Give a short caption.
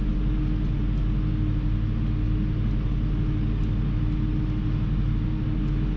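Tractor engine running steadily, heard from inside the cab while the sprayer it drives pumps out its water.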